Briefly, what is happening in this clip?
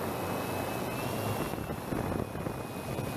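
A multirotor drone's electric motors and propellers heard from the onboard camera in flight: a steady, loud rushing whir with a thin high whine that wavers in pitch a few times.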